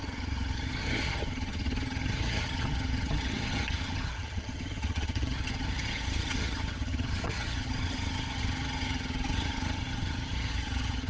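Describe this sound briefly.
Dirt bike engine running at fairly steady revs while riding over a rocky trail, with scattered sharp knocks and clatter from the bike hitting stones.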